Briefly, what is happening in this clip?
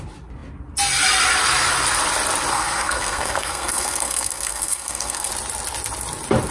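Food sizzling in a hot frying pan.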